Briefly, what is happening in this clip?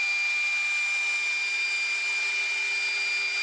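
Industrial machine motor running with a steady high-pitched whine and a few fixed tones.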